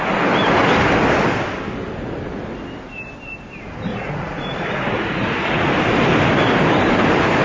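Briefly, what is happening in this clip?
Sea surf washing onto a beach in two swells.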